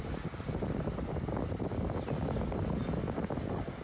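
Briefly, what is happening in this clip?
Vehicle driving slowly along a rough road, heard from an open window.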